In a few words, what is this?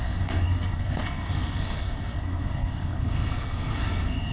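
weapon strikes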